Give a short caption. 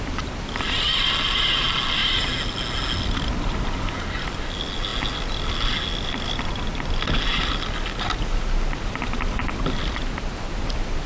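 Kayak on the water: a steady wash of water and wind noise.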